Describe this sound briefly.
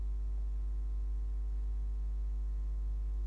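Steady low electrical mains hum with a row of fainter, higher steady hum tones above it, unchanging throughout.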